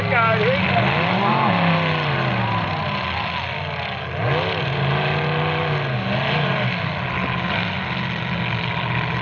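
Engines of several demolition derby cars revving up and down together, their pitch repeatedly rising and falling as the cars accelerate and back off.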